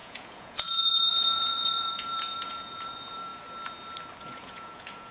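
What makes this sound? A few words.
desk bell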